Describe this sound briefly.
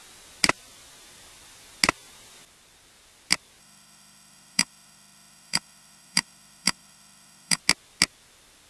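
Computer mouse button clicked about seventeen times.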